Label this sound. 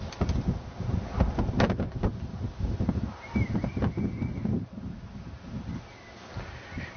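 wind noise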